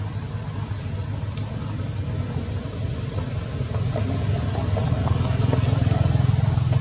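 A low, steady rumble that swells to its loudest about five and a half to six and a half seconds in, then eases.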